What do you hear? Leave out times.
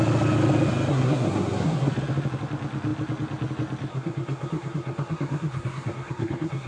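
A 2006 Kawasaki Ninja 250's parallel-twin engine running through a Muzzy exhaust with pod air filters, under way.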